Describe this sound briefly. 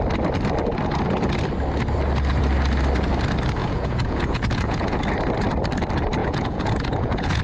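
Wind buffeting a GoPro's microphone while riding a road bike: an uneven, continuous rushing noise.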